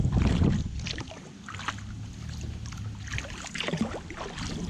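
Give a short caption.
Kayak paddle strokes on a slow river: irregular splashes and drips of water off the paddle blades.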